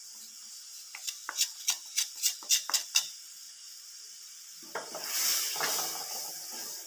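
A wooden spatula in a non-stick kadai: a quick run of about ten light taps, then, a couple of seconds later, a steady scraping swish as it stirs rice flour into date-palm jaggery syrup.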